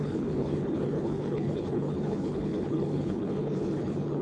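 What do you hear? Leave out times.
Boeing 717's rear-mounted Rolls-Royce BR715 turbofan heard inside the cabin from a seat right beside the engine: a steady, loud jet noise with a low hum and a faint whine held on top. The plane is on its descent to land.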